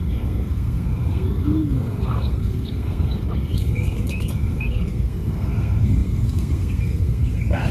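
Small wild birds chirping in short high notes over a steady low background rumble, with one low arched coo about one and a half seconds in and a few sharp clicks near the end.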